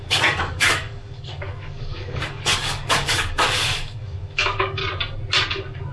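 Hands working at a white plastic wall fitting and its cable, giving a run of short scrapes, rustles and sharp clicks over a steady low hum.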